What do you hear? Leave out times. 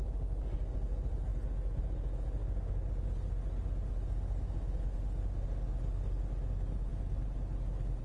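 Semi truck's diesel engine running steadily at road speed, with tyre and road noise, heard from inside the cab as a constant low rumble.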